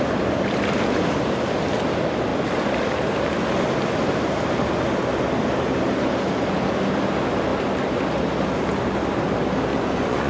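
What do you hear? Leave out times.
Outboard-powered boats running past at speed: a steady engine drone under the rush of hull spray, wake and surf.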